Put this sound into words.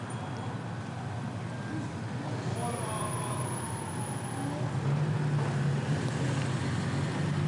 Sound effects > Human sounds and actions
Loud urban siren, beeping delivery truck, zooming motorcycle, a maniac
A nice mix of an ambulance siren, traffic, motorcycles, a maniac jabbering at passersby on the sidewalk. Recorded in AB omnis on a busy Washington, DC street.
ambiance, ambience, ambient, ambulance, atmos, atmosphere, city, field-recording, general-noise, night-time, noise, passersby, people, sidewalk, siren, soundscape, street, traffic, urban